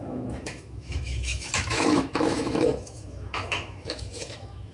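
Kitchen handling noises as spices are added: rustling and scraping of a spice container and spoon, with a few taps about two to three seconds in and a sharp knock near the end.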